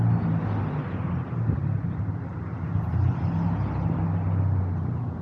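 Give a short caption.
Road traffic.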